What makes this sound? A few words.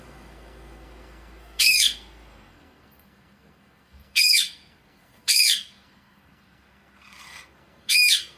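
parakeet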